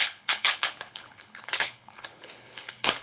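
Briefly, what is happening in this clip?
Adhesive tape being picked and peeled off the top edge of a plastic Blu-ray case: an irregular run of quick, scratchy crackles and clicks.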